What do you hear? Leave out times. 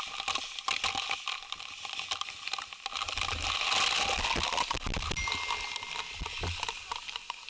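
Fire hose spraying a jet of water onto a burning building's metal grille and walls: a loud, steady rush of water with many sharp spatters and crackles as the spray strikes.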